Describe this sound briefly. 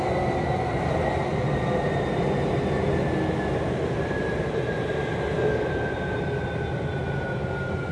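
Tokyo Metro 17000-series train heard from inside a motor car: a steady rumble of wheels on track under the whine of its Hitachi SiC-VVVF inverter and traction motors.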